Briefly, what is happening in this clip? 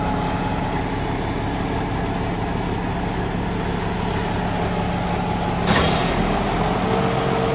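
Mercedes-Benz Arocs 4145 truck's straight-six diesel idling steadily.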